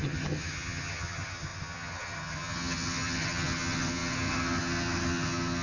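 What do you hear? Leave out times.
Four-wheel-drive pickup's engine revving hard under load as it climbs a steep, loose-dirt slope, its pitch rising and falling with the throttle. Knocks and bumps come first.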